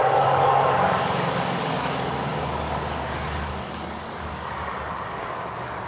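Steady rumble of a passing vehicle, loudest at first and fading away over the next few seconds.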